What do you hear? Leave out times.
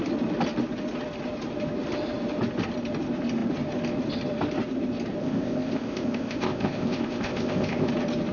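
Train running steadily along the track, a continuous rumbling drone with a steady hum, broken by irregular sharp clicks of the wheels over rail joints.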